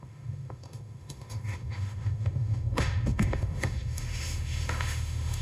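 Handling and rustling sounds over a low rumble, with two sharp clicks about three seconds in.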